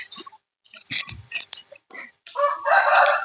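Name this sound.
rooster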